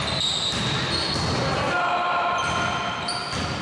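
Basketball game play in a large sports hall: the ball bouncing, sneakers squeaking on the court and players' voices, all echoing in the hall.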